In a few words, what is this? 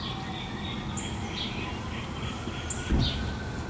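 bird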